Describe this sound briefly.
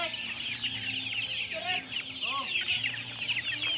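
A flock of young chickens clucking and calling as they crowd round to be fed, over a dense, continuous high chorus of rapid peeping.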